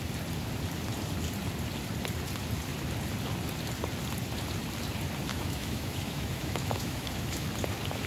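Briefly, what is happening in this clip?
Steady rain falling on pavement, with many small drips and patters.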